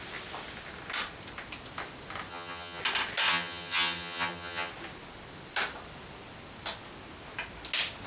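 Scattered sharp clicks and light knocks, about eight over the stretch, from handling an accordion: its bellows-strap snaps being unfastened and the instrument shifted into its shoulder straps.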